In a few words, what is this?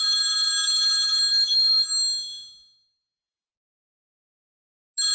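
telephone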